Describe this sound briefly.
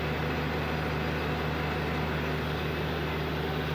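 Truck-mounted borewell drilling rig running.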